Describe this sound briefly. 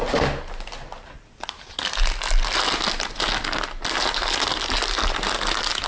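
Thin plastic bag crinkling and rustling as it is handled and opened to take out a set of RC car tyres.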